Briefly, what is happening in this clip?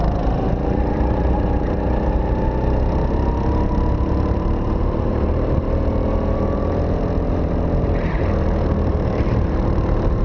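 Go-kart engine heard from on board at racing speed, its pitch climbing along the straights and falling away sharply as the kart slows for corners, several times over.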